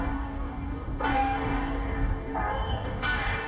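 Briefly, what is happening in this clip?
Church bells ringing: about five strokes at uneven intervals, each ringing on under the next, over a steady low rumble.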